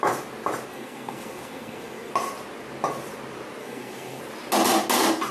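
Metal utensil knocking and scraping against an iron kadai as thick halwa is scraped out into a steel plate: a run of short, sharp clinks, then a louder clatter of metal a little past four seconds in.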